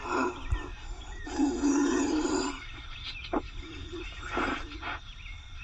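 Trail-camera recording played back through laptop speakers: an animal's rough calls in several bursts, the longest starting about one and a half seconds in and lasting over a second. The animal looks like a deer on the footage, but the owner says it definitely does not sound like a deer.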